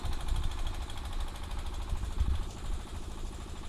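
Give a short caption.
Wet-feed pellet mill driven by a 17 hp diesel engine running steadily under load: a rapid, even knocking from the engine with the churn of the extruder pressing mash into pellets.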